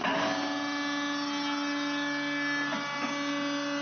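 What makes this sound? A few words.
hydraulic press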